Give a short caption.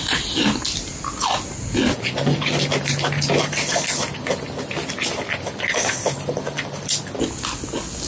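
A man chewing and biting mouthfuls of rice and side dishes eaten by hand, picked up close, with irregular crisp crunches and small wet mouth clicks. Faint throughout.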